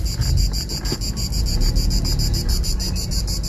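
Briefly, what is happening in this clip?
Cicadas buzzing steadily in a fast-pulsing, high-pitched drone, over a low rumble of wind or traffic.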